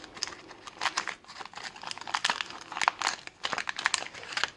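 Foil wrapper of a 1990 Leaf baseball card pack crinkling and crackling as it is torn open by hand, a dense run of irregular sharp crackles.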